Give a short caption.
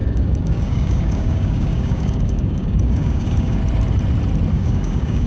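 Steady low rumbling background noise with no distinct events, plus a faint fine ticking high up.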